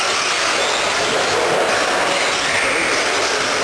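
Electric 1/10-scale RC stadium trucks running on an indoor dirt track: a steady noisy rush of their motors and tyres on the dirt.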